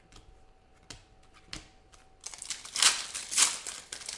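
Foil trading-card pack wrapper crinkling and tearing as it is opened by hand. The rustle starts about halfway through, after a few light clicks of cards being handled.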